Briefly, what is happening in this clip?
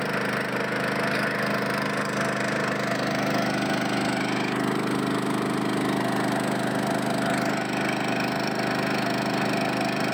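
Small boat engine running at a steady speed with the boat under way, an even, unchanging drone.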